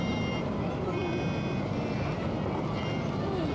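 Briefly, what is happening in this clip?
Indistinct voices of people talking outdoors, with many short high-pitched chirping calls repeating throughout over a steady background hiss.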